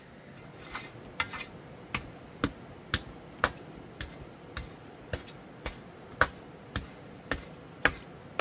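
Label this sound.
hand tool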